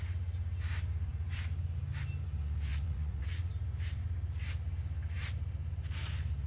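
Broom sweeping the ground in regular swishing strokes, about three every two seconds, over a steady low rumble.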